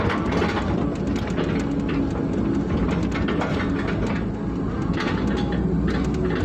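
Hydraulic excavator's diesel engine running under load, heard from inside the cab, as the operator works the levers and the bucket digs and moves wet mud. Irregular crackles and scrapes run over the steady engine noise.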